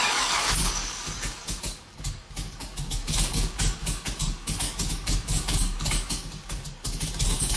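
GM 5.3-litre LS-based V8 on its first startup: the starter cranks briefly, the engine catches about a second in and then runs unevenly.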